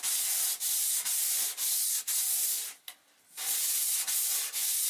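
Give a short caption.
Steel hand tool shaving a wooden handle blank: repeated scraping strokes on the wood.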